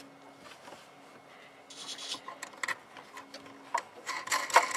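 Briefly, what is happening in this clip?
Hands fitting an aftermarket tail light on a BMW E36 M3: irregular plastic clicks, knocks and rattles as the light housing is handled and fastened from inside the trunk.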